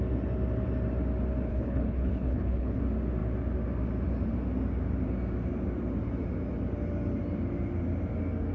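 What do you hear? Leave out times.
Bombardier B-series electric multiple unit heard from inside a carriage while running at speed: a steady heavy rumble of wheels on rail, with a faint whine of several steady tones over it.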